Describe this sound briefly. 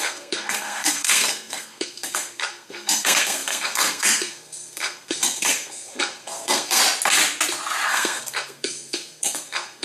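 Fingerboard clacking on wooden ramps and a stone tile: a string of irregular sharp clicks and knocks as the board is popped, flipped and landed.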